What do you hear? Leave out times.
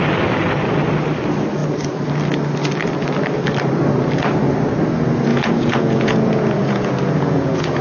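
Handling noise: scattered sharp clicks and crackles.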